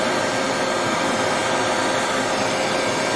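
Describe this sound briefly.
Steady whirring hum of a running fan motor.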